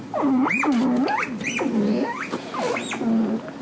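Patagonian cavy (mara) calling over and over: a quick run of about five or six squeaky calls, each sliding steeply up in pitch and dropping back.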